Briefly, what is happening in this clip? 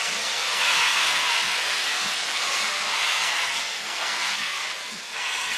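Recorded sound of a full-size steam locomotive working slowly: a loud hiss of steam over a regular low chuff.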